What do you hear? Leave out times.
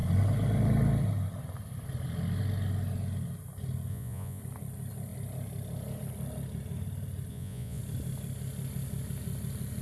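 The 2008 Dodge 3500's 6.7-litre Cummins straight-six turbo-diesel runs steadily with an even, rhythmic beat.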